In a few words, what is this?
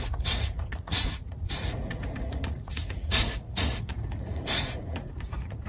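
spray can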